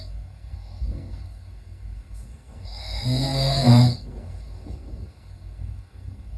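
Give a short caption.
A man snoring in his sleep.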